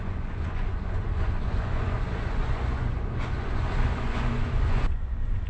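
Storm wind buffeting the microphone over rough, breaking seas, with a steady low rumble underneath. A little under five seconds in, the wind and wave hiss cuts off suddenly and only a muffled low rumble remains.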